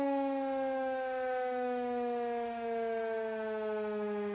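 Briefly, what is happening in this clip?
Sterling M10 electromechanical siren winding down, its pitch falling steadily and its level slowly fading.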